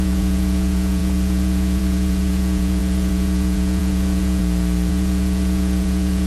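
Steady electrical mains hum with a faint hiss underneath, unchanging throughout; no other sound.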